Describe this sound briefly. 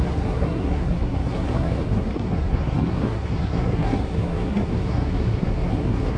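Heavy wind buffeting on the microphone of a Suzuki M50 V-twin motorcycle riding at road speed.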